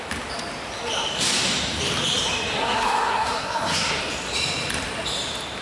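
Basketball being dribbled on a hardwood gym floor during a game, with players' voices calling out, echoing in a large sports hall.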